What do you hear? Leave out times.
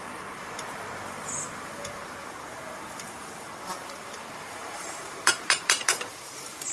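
A steel skimming rod clinking against the slab as slag skimmed off a crucible of molten metal is knocked off it.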